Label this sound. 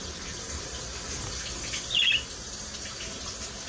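budgerigar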